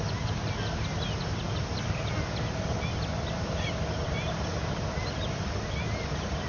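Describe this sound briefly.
Wild birds calling at a wetland.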